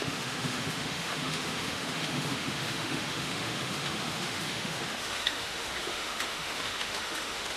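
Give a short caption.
Steady rain falling on wet pavement, a puddle and leafy plants.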